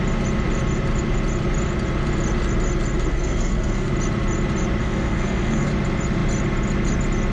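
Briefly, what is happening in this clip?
Fiat 80-90 DT tractor's diesel engine running at a steady speed while driving on the road, heard from inside the cab.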